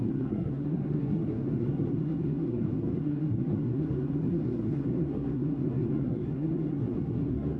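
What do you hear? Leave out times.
Steady cabin drone of a Boeing 767-300 airliner in descent: jet engine and airflow noise heard from a seat near the wing engine, an even low hum with no change.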